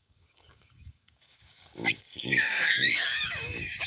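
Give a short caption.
Hamadryas baboons screaming.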